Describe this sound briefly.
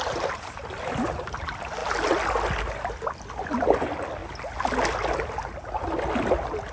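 A bird singing short repeated whistled phrases.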